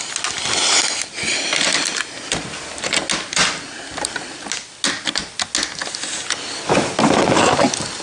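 Handling noise from an HO-scale model locomotive being picked up and turned around on its track by hand: irregular light clicks and knocks of plastic. About seven seconds in there is a longer, louder rub.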